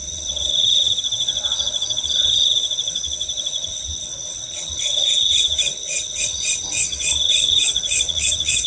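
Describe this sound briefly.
Night insect chorus: crickets trill with a steady high tone and repeated short chirps.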